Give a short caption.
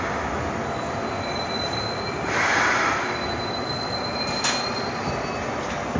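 Seoul Subway Line 2 train running into a station and braking to a stop.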